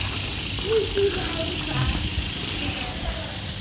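Automatic garden sprinklers spraying water: a steady hiss.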